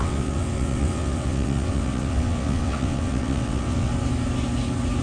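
Electric potter's wheel motor running with a steady hum.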